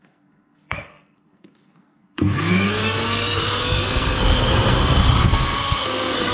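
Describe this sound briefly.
Maharaja 500-watt mixer grinder's brushed motor, running without a jar.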